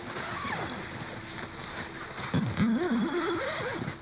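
A person groaning and breathing hard after inhaling CS gas: a falling vocal cry early on, then a loud wavering groan that swings up and down in pitch through the second half.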